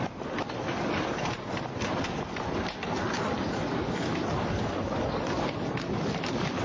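Horse-drawn rail trolley on the move: a steady rumbling clatter with many irregular clicks and knocks from the wheels on the track and the running horse.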